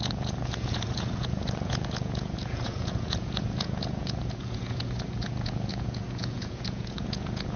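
Domestic cat purring steadily close to the microphone, with quick wet clicks of its tongue licking, about four a second.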